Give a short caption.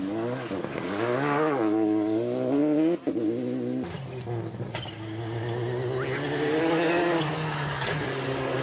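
Citroën DS3 rally car at full stage pace: the engine revs climb and drop again and again through gear changes and corners, with tyre and gravel noise. It is heard over several separate passes, with the sound cutting abruptly from one to the next.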